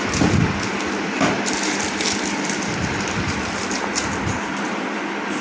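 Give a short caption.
Handling and opening a cardboard parcel: scissors snipping through packing tape and a strip of brown tape being torn off the box, with scattered knocks and taps on the cardboard, over a steady hum.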